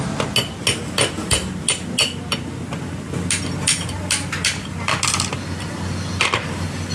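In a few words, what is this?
angle grinder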